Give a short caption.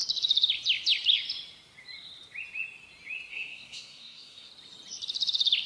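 Birdsong.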